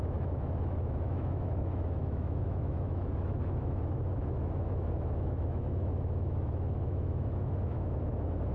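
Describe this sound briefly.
Harley-Davidson Road Glide V-twin cruising at a steady speed, its low rumble mixed with heavy wind rush on a bike-mounted camera. The sound stays steady throughout, with no shifts or revs.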